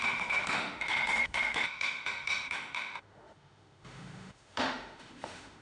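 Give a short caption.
Hand chisels and gouges cutting into wood in quick runs of sharp taps and scrapes, with pauses between.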